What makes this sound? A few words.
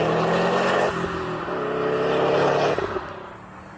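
car engine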